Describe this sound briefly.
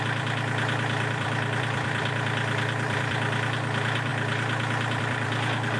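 Kubota L2501 compact tractor's three-cylinder diesel engine idling steadily, running to power the front loader's hydraulics.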